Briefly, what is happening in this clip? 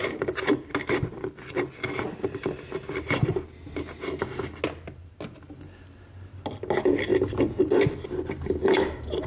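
Handling noise of a power cord being coiled and laid on top of a plywood cabinet.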